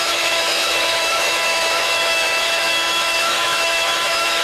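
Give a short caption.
Electric meat grinder running steadily with a motor whine, mincing raw salmon with parsley.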